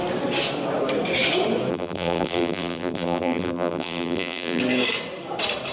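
Steel weight plates clinking and clanking as the barbell is reloaded between attempts, over indistinct voices echoing in a large hall.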